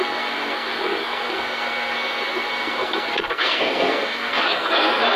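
Opel Adam Cup rally car's engine idling, heard from inside the cabin, with a sharp click about three seconds in as first gear is selected. The engine is then revved up and held at high revs, wavering, ready for the start.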